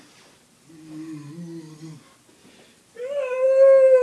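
A teenage boy's wordless vocalizing: a low hum for about a second, then near the end a long, high, held call.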